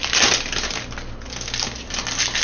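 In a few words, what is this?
foil wrapper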